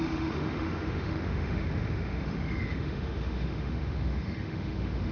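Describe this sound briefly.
Steady road traffic noise from passing cars and motorcycles.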